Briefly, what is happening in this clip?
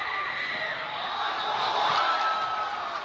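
Indoor basketball game heard from the bleachers: a crowd of students chattering and cheering, a basketball bouncing on the court, and short sneaker squeaks on the hardwood floor.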